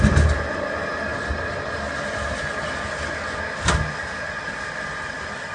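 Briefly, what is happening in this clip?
2006 Mansfield Alto toilet refilling after a flush: a steady hiss and whine of water running in, with a couple of light knocks.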